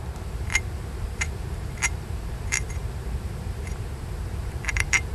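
Bone toggle being sanded to a point against a quartz stone: a series of short, sharp clicks of bone on stone, roughly one every two-thirds of a second, with a quick double click about four and a half seconds in.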